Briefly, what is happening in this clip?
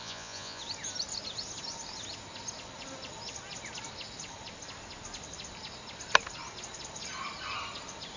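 Many birds chirping in quick, short calls over a steady background hiss of forest ambience.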